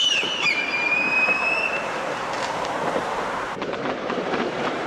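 Tram wheels squealing: a high, steady squeal lasting about two seconds, over the rumble of a passing tram and street noise.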